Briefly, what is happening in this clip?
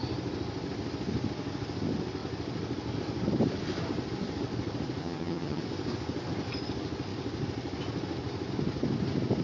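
Passenger train rolling slowly past at close range, a steady rumble of wheels on rails mixed with motorbike engines idling.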